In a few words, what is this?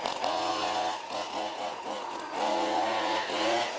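RC car engine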